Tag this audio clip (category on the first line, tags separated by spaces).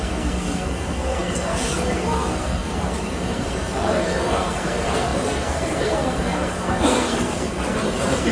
Sound effects > Vehicles
anno clapham-junction london platform railway station train